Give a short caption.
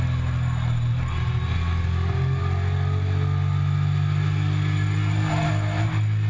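Triumph Speed Triple 1050's three-cylinder engine heard onboard at track speed, its pitch sliding down over long stretches with a few short rises as the bike slows from the straight into a corner, over steady wind rush.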